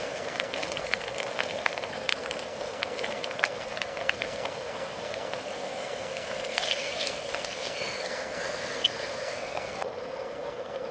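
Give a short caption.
Block of beef searing in an aluminium pan: a loud sizzle with crackles and a few sharp clicks of chopsticks against the pan.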